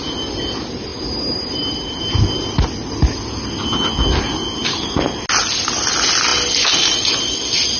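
Steady high-pitched insect drone from the surrounding trees, jumping louder about five seconds in. A few sharp knocks fall between two and five seconds in.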